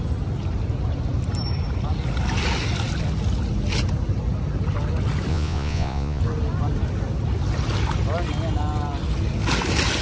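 Wind rumbling steadily on the microphone over small waves lapping at a shallow shoreline, with a few brief splashes as hands reach into the water to pick out litter.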